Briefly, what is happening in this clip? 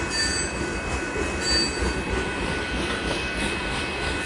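Loaded rock train's hopper cars rolling steadily past.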